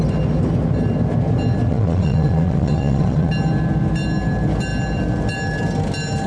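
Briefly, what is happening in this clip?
EMD SD38 diesel-electric locomotive running with a steady low drone.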